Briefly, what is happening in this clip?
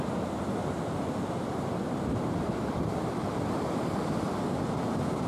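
Surf washing in over a rocky shore in a rough, whitecapped sea, a steady rush, with gusts of wind buffeting the microphone a few times.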